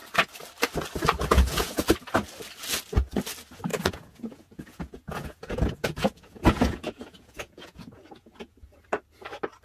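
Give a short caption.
Handling noise from unpacking plastic vacuum cleaner parts from a cardboard box: irregular rustling, scraping and light knocks of plastic against cardboard and a wooden tabletop.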